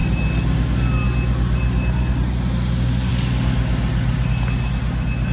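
A heavy vehicle's engine runs with a steady low rumble while a backup alarm beeps on and off. There is one sharp knock near the end.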